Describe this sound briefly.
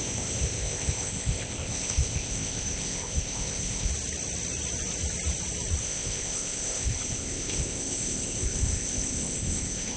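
Outdoor ambience dominated by a steady, high-pitched insect chorus, with a pulsing tone that comes and goes.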